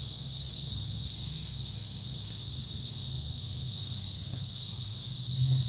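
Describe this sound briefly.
A chorus of insects in the trees buzzing steadily at a high pitch.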